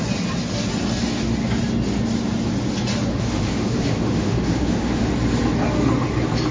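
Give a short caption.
Busy street-market ambience: a steady low rumble and hiss with scattered sharp clicks and knocks.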